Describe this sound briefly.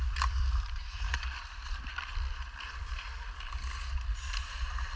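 Hockey skates carving and scraping on outdoor rink ice in repeated swishing strides, with sharp clacks of sticks and puck throughout, over a steady low rumble on the helmet camera's microphone.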